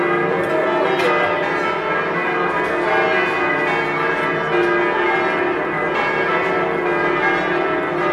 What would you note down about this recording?
Festtagsglocken mal zwei die sich konkurrenzieren auf der Piazza zwischen der Feier und dem Beginn des Nationalfeiertages